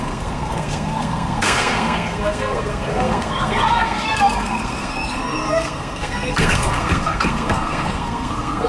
A group of kids throwing bang snaps in the street celebrating Year of the Dog.
Street sounds in Chinatown, NYC.
Zoom H6